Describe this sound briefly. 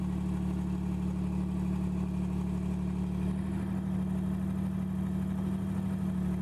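Deutz three-cylinder turbo diesel engine of a 1999 Gehl 4835 SXT skid steer running steadily while the machine is worked.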